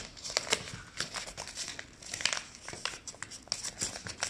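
A sheet of white paper being folded and creased by hand into a paper airplane wing, crinkling and rustling with many short crackles.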